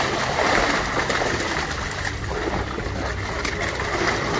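A mass of crowded fish, carp among them, thrashing in shallow water inside a drawn seine net: continuous churning splashing with many small sharp slaps.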